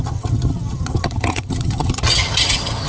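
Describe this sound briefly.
Hand tools and metal parts clinking, knocking and scraping while an electric drill press motor is stripped down.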